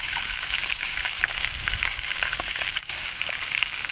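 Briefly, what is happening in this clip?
Chicken pieces deep-frying in hot oil in an aluminium pan over a wood campfire: a steady sizzle peppered with fine crackles and spits.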